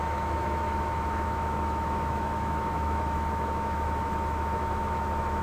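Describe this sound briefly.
Steady background hiss and low hum with a constant high-pitched tone, with no distinct event: the noise floor of the recording.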